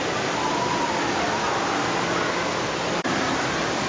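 Steady rushing and bubbling water from an aquarium tank's waterfall or aeration, with faint voices behind it.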